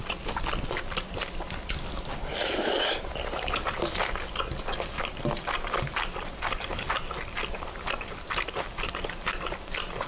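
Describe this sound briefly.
Close-up mouth sounds of a person eating spicy stir-fried small octopus.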